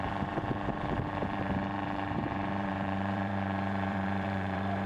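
Small off-road 4x4's engine held at steady high revs while the vehicle is bogged down in a deep mud pit, with scattered knocks and splashes in the first half.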